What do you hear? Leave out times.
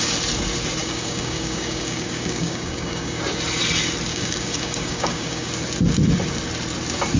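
Omelet sizzling in a nonstick frying pan.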